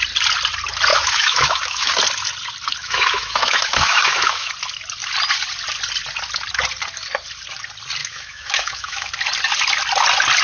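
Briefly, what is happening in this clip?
Shallow muddy water splashing and squelching as hands and a plastic basket scoop through a dense mass of wriggling stinging catfish.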